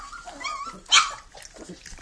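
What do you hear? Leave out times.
Three-week-old Fila Brasileiro puppies eating raw minced meat from plates: high wavering whimpers and squeals over many small wet smacking and lapping clicks.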